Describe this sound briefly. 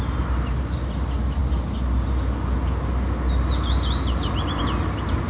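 Several songbirds chirping and trilling in many overlapping voices.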